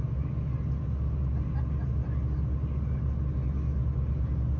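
V/Line passenger train running at speed, heard from inside the carriage: a steady, loud, deep rumble.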